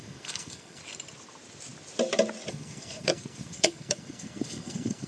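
A few scattered light knocks and clinks of small objects being handled, the loudest cluster about halfway through, over a faint low background.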